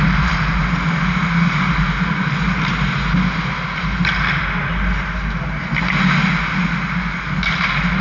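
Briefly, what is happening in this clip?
Ice hockey rink sound.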